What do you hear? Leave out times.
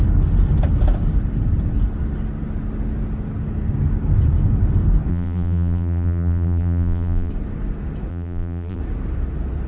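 Car driving on the road: a steady low rumble of engine and tyre noise.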